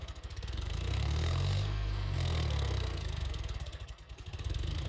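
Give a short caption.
John Deere tractor's diesel engine running under load as it pulls a cultivator through ploughed soil.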